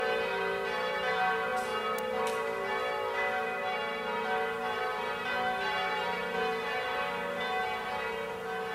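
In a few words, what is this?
church bell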